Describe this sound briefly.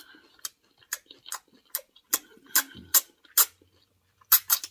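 A person chewing a mouthful of food close to the microphone.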